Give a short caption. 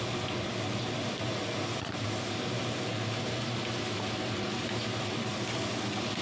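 Hotteok pancakes frying in a shallow pool of oil on a flat griddle, a steady sizzle. Occasional short sharp clicks of metal utensils sound over it.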